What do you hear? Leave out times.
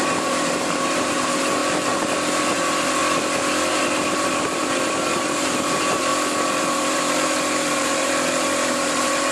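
Boat's outboard engine.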